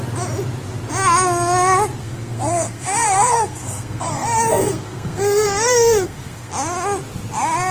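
A baby about three months old cooing and babbling: a run of about seven short, high-pitched vocal sounds that swoop up and down in pitch.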